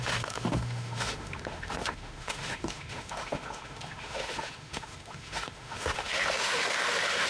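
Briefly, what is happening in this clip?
A shovel scraping and chopping into a heap of dry sand-and-cement mix.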